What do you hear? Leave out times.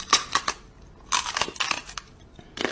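Fingers strumming along the teeth of a comb.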